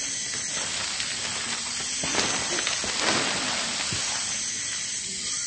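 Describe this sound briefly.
Nylon flysheet rustling and crackling in irregular bursts as it is shaken out and draped over a small dome tent.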